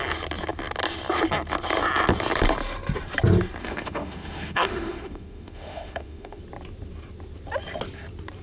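Puppy eating dry kibble from a stainless steel bowl: crunching, with the bowl scraping and clinking on the vinyl floor. There is a thump about three and a half seconds in, and after about five seconds only a few faint clicks remain.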